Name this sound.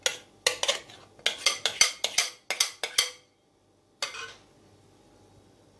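spoon and bowl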